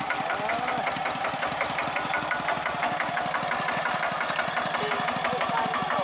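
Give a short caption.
A small engine running steadily at idle with a rapid, even knocking beat.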